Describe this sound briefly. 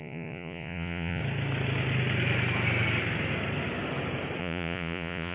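A motor vehicle passing by.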